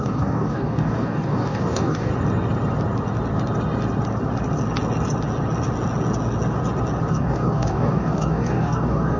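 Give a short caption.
Steady low drone of a moving car's engine and tyres heard from inside the cabin, with faint clicks now and then.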